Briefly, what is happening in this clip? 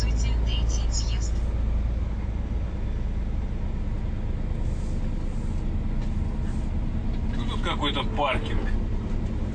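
Steady low drone of a Scania S500 truck heard from inside the cab while driving.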